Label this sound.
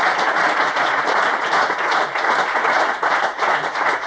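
applause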